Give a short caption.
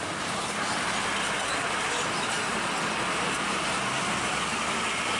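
Diesel box truck driving slowly past close by, its engine running and tyres rolling.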